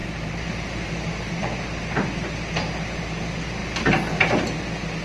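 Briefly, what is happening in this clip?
Hydraulic excavator's engine running steadily as the bucket is lowered, with a few sharp knocks from the bucket and its linkage.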